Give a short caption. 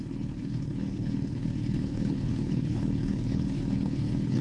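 2007 Yamaha FZ6's 600 cc inline-four engine, breathing through a homemade exhaust of two glasspack mufflers, idling just after a cold start. Several short throttle blips rise and fall back to idle, none going past about 5,000 rpm.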